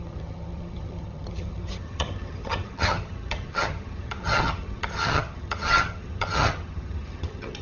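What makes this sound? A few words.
metal file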